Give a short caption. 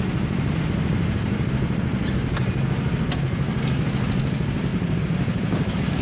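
Rental go-kart engine running steadily at low revs, heard close up from the driver's seat.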